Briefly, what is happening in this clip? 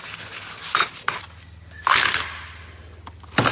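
Plastic quick-grip bar clamps clattering as they are dumped and spread out on a cutting mat, with handling noise between a few sharp knocks.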